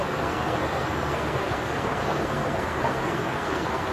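Steady outdoor rushing noise with a low rumble underneath, even throughout with no distinct events.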